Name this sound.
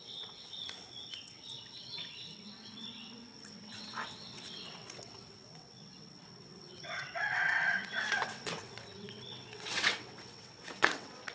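rooster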